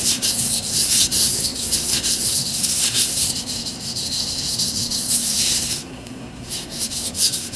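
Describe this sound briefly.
A Tojiro white-steel (Shirogami #2) petty knife edge scraping on a hard Shapton Pro water stone in quick back-and-forth strokes, worked near the heel, with a few short pauses between runs. This is sharpening that raises a burr along the edge.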